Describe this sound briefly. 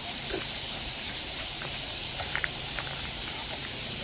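Steady high-pitched hiss of countryside outdoor ambience.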